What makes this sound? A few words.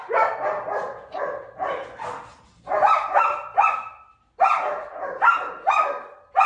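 dog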